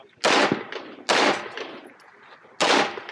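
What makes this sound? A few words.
pistol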